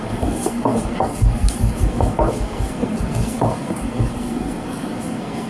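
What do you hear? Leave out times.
Hands kneading and squishing a minced-meat kofta mixture in a plastic container, with irregular soft thumps and knocks of the container against the counter, over a steady low hum.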